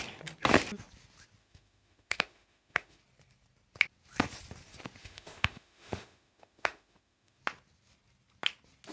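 Hands handling a patient on a chiropractic table close to the microphone: about a dozen sharp clicks and short rustles at irregular intervals, the loudest about half a second in.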